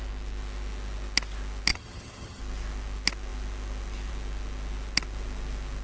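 Five sharp, single computer mouse-button clicks at uneven intervals, over a steady low hum.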